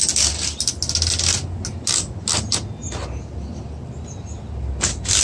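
Utility knife drawn along a straightedge, scraping at 10 mm twin-wall polycarbonate sheet in several short strokes, with a louder, longer stroke near the end. The sheet is too thick for the blade to cut through.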